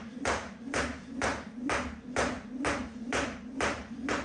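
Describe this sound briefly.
Skipping with a jump rope: the rope and the landing feet slap the exercise mat in a steady, even rhythm of sharp hits.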